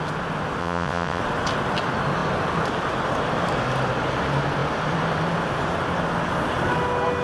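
Steady road traffic and vehicle engine noise with a low engine hum underneath. A brief high tone sounds near the end.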